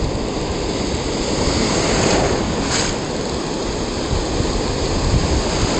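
Ocean surf breaking and washing close around the camera, a steady rush of whitewater that swells briefly a couple of times.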